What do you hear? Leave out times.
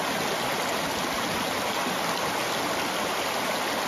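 Shallow mountain stream running steadily over a cobble bed and a small riffle, a constant rush of water.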